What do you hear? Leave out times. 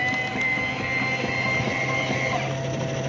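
Coin-operated tea vending machine dispensing tea into a paper cup: its pump and mixing motor run with a steady hum and whine.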